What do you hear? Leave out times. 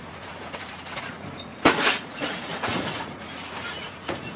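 A television set being crushed: continuous crunching with several sharp cracks of breaking glass and casing.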